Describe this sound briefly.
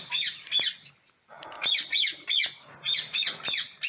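Rose-ringed parakeets calling in a nest box.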